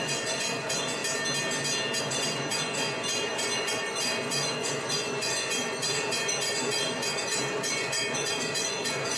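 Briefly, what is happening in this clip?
Temple ritual instruments during the puja: bells ringing with rapid, pulsing strokes.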